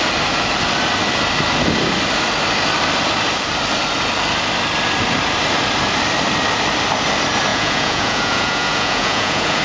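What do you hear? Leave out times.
Diesel engine of a heavy-haulage tractor unit running steadily at low speed as it slowly pulls a heavy trailer.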